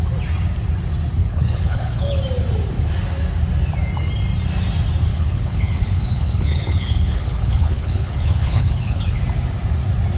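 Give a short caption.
Insects trilling in one steady high tone over a low background rumble, with faint scattered chirps.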